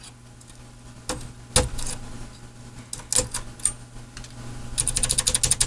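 Small plastic clicks of a 3D-printed key stem being fitted into a keyboard slot: a few single clicks, then near the end a quick run of ticks as the stem is pushed down into place.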